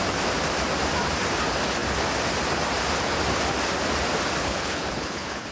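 Water rushing and churning down a river-rafting ride's channel around a round raft boat, a steady rush that fades out near the end.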